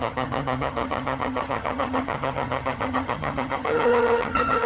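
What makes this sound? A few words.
steam locomotive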